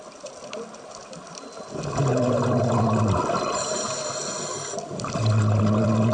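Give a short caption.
Scuba regulator breathing: about five breaths, each a bubbling, gurgling exhalation paired with a short hiss from the regulator, with quiet stretches of underwater hiss between them.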